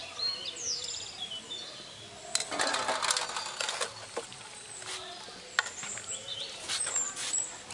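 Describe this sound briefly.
Small birds chirping and twittering throughout, with sharp clicks, knocks and wet handling noises from hands working marinated chicken in a steel pot over the first two-thirds.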